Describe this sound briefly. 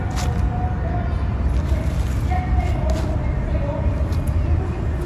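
Indistinct voices over a steady low rumble of city traffic.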